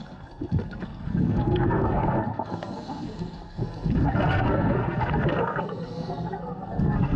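A scuba diver's exhaled breath bubbling out of the regulator underwater, in three bursts about three seconds apart, each lasting a second or so.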